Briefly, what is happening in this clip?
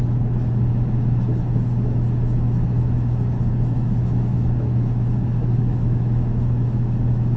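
Steady low room hum, with faint strokes of a marker on a whiteboard.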